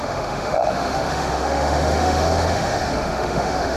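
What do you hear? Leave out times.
Motorcycle engine running at low speed in town traffic, slowly getting louder as the bike picks up speed.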